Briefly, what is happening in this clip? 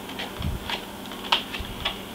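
Sheets of a scrapbook paper pad being flipped by hand, giving faint, irregular light ticks and rustles, over a low steady hum.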